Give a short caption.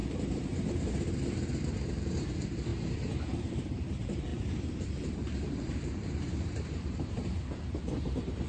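Loaded coal hopper cars rolling past close by: a steady, low rumble of steel wheels on the rails.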